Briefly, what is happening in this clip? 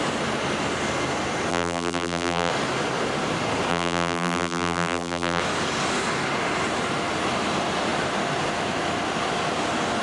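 Steady, loud roar of jet aircraft on an airport apron.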